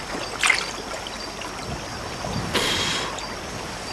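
Water splashing and lapping around a swimmer pushing floating gear through a lagoon, with two brief louder splashes, one under a second in and one near three seconds.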